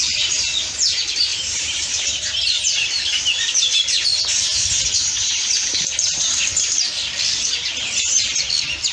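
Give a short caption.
Many birds chirping and calling at once in a dense, continuous chorus.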